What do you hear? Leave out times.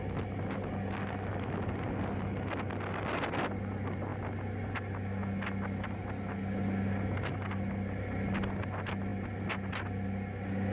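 Ferry's diesel engines droning steadily under way, a low hum with a pulsing overtone, heard on the open deck with wind buffeting the microphone.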